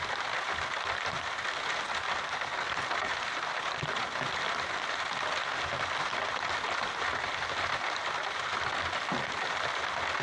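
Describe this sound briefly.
Steady rain falling: an even patter of drops with small sharp drip ticks scattered through it.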